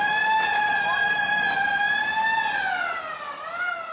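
A vehicle siren wailing at a steady pitch, then winding down in pitch and fading out over the last second or two.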